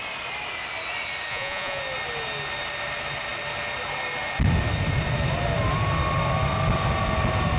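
Jet engines of a jet-powered semi truck running, a loud steady roar with a high turbine whine that falls slowly. About halfway through, a deep low rumble comes in suddenly beneath it.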